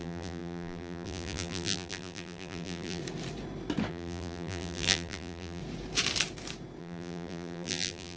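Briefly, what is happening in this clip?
Dry coconut husk being scraped and its fibres torn away, heard as irregular bursts of scratchy crackling. A couple of sharp knocks come through.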